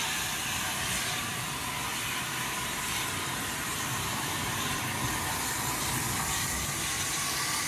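Heavy-duty steelworks-type oxy-fuel cutting torch burning through thick steel, a loud, steady hiss of the oxygen cutting jet.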